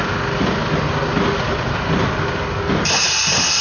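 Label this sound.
pile driver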